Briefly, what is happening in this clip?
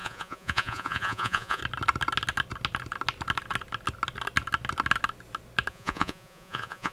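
Skyloong GK61 Pro mechanical keyboard with PBT keycaps being typed on at a typing-test pace of about 62 words a minute: a rapid patter of key clacks in runs, with short pauses between phrases.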